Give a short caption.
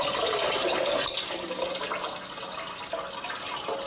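Water poured from a plastic jug into a soldered brass tank for a water-tightness test.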